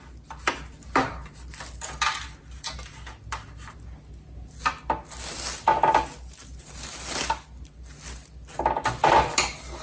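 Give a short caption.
Plastic cling film rustling and crinkling as it is handled, with scattered light knocks and scrapes of a metal baking sheet.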